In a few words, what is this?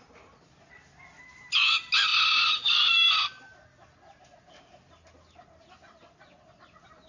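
rooster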